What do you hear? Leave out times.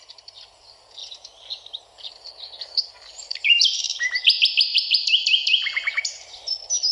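Songbirds singing.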